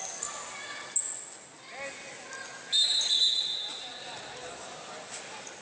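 A referee's whistle blast about three seconds in, a short, shrill high tone that stops the wrestling action. Before it there are brief high squeaks about a second in, with voices echoing in the sports hall.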